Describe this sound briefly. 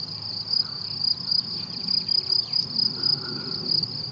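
Crickets stridulating.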